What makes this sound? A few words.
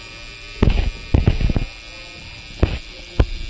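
tattoo machine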